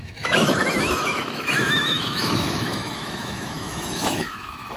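Large brushless electric RC car launching across loose gravel: a high motor whine that wavers in pitch over the hiss and spray of the tyres throwing gravel. It starts about half a second in and fades after about four seconds as the car pulls away.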